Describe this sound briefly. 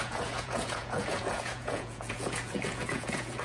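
Vinegar-based barbecue sauce sloshing in a gallon plastic jug as it is tipped and shaken back and forth to mix, a quick run of irregular swishes and knocks. A steady low hum runs underneath.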